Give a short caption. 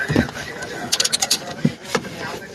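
Hand ratchet wrench clicking in short quick runs, with sharp metal clicks of tools at work on bolts in a car engine bay.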